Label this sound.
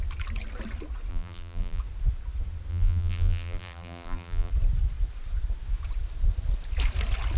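canoe paddle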